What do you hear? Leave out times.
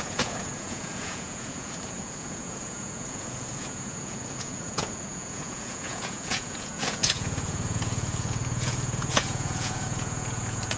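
Steady high-pitched insect drone, with scattered snaps and rustles of leafy plants being pulled and picked by hand.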